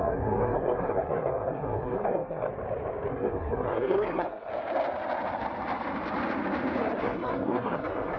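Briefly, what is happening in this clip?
F-16 Fighting Falcon fighter jet's engine, a loud continuous roar as it flies its display overhead.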